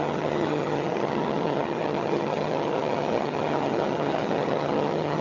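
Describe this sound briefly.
Steady mechanical rattle and rumble of radio-controlled model construction machines working in dirt, chiefly a model Liebherr crawler loader on its tracks.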